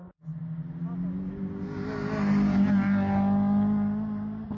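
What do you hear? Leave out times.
Rally cars passing one after another at speed, engines revving hard through the corner, the first an orange Lada 2101. Each pass swells to a peak and fades, with about four passes and abrupt breaks between them.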